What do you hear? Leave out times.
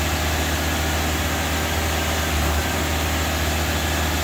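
Genie S-85 telescopic boom lift's engine idling steadily.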